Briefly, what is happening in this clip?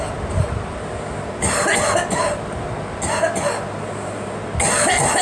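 A woman coughing in bouts.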